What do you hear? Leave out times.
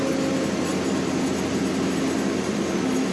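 Diesel power pack of a Cometto self-propelled modular transporter running steadily as the multi-axle trailer rolls slowly past.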